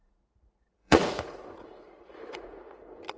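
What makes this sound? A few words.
rifle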